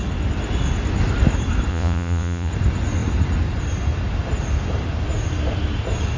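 Steady low rumble of background vehicle noise, with faint short high chirps repeating about every half second to a second.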